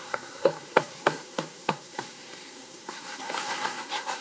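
Small serrated knife sawing through a soft sponge cake: a run of short, faint rasping strokes, about three a second, then softer scraping near the end.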